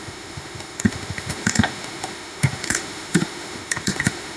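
Computer keyboard keys tapped in short, irregular bursts while code is edited in a text editor, deleting characters from a file path. A faint steady hum runs underneath.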